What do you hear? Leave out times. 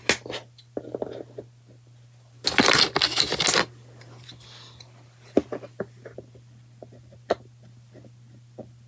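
Plastic dominoes clicking and tapping against each other and a wooden board as they are set upright one at a time.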